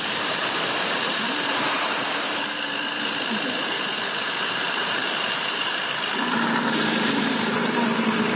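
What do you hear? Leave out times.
CNC engraving machine running, its spindle spinning a pointed engraving bit through clear plastic, with a high whine over a steady drone of motor tones that shift several times as the machine changes direction.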